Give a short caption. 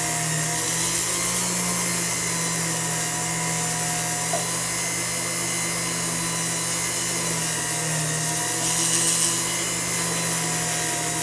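Jeweller's rotary handpiece running a rubber abrasive wheel against the gold bezel around a sapphire, a steady motor whine that wavers slightly in pitch. It is the smoothing stage, taking scratches out of the bezel edge.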